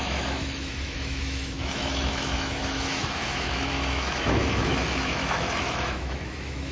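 Heavy machinery engine running steadily against city traffic noise, a low constant rumble and hum, with a brief louder surge about four seconds in.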